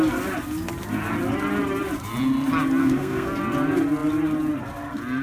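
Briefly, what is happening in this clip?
A mob of young cattle mooing and bellowing, many calls overlapping with no break.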